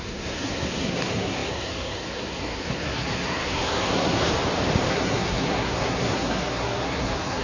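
Small surf waves breaking and washing up a sandy beach, the wash swelling to its loudest around the middle.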